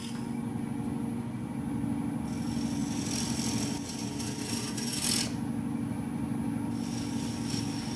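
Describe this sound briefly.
Wood lathe running with a steady motor hum while a hand-held turning tool cuts a spinning maple-and-epoxy resin blank.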